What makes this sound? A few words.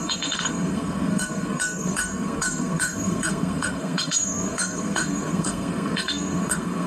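hammer on anvil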